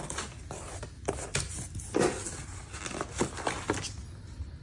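Cardboard shipping box flaps being pulled open and folded back: a run of short scrapes, rustles and light knocks, the loudest about two seconds in.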